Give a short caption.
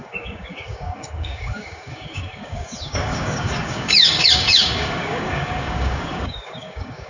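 Birds chirping sporadically.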